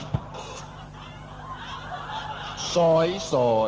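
A singer's voice calling 'soi, soi' about three seconds in: two short, loud syllables, the first bending down in pitch and the second rising. Before them is a quieter stretch with a couple of faint clicks at the start.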